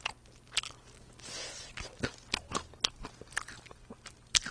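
Close-miked crunching and chewing of crispy fried chicken wings: irregular sharp crunches from the bites and chewing, with a short soft hiss about one and a half seconds in.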